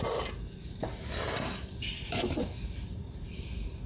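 A handful of sharp clinks and knocks of kitchen items being handled on the counter, spaced irregularly: a plastic oil bottle and a glass measuring cup being set down and picked up.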